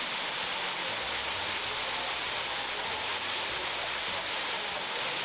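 Machine Falls, a waterfall, pouring in a loud, steady rush of falling water that cuts off suddenly near the end.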